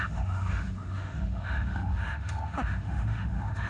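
Two leashed pit bulls panting in quick breaths as they pull hard on the walk, with a short falling whine a little under three seconds in, over a steady low rumble.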